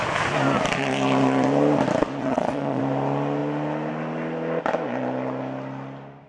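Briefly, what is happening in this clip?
Rally cars driven flat out on a special stage, one after another.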